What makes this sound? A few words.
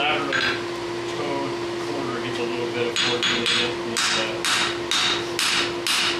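hammer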